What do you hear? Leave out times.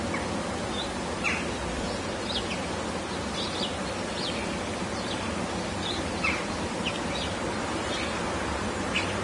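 Birds chirping: many short, scattered calls over a steady background hiss.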